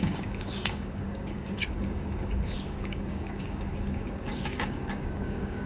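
Two cats eating wet tuna from stainless steel bowls: faint, scattered clicks and smacks of chewing and licking, with one sharper click about half a second in, over a faint steady low hum.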